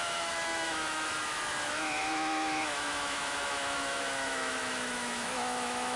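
Racing motorcycle engine under way, with wind rush over the onboard microphone. The engine note steps down about half a second in and then sags slowly while the bike is leaned through a long corner. It rises again near the end as the throttle is opened on the exit.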